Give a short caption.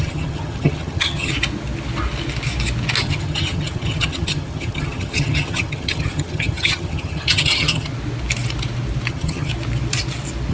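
Origami paper being folded and creased by hand: scattered soft crinkles and crisp crackles.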